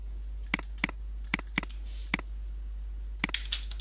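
Computer mouse clicking: a string of sharp single clicks at irregular intervals, some in quick pairs.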